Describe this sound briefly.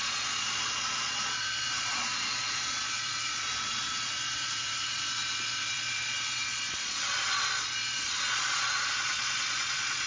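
Homemade 2x72 belt grinder, driven by a recycled 3/4 hp table-saw motor turning about 3,450 RPM, grinding a small piece of mild steel on its abrasive belt: a steady motor hum and whine under a continuous hissing grind.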